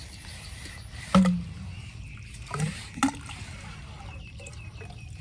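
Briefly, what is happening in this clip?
A few short, sharp knocks and splashes at the water's edge.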